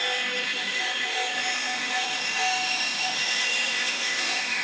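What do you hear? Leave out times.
High-speed CNC router spindle whining steadily while a fine carving bit cuts a relief into MDF, with the hiss of the cut under it. The whine dips briefly in pitch and comes back up a few times.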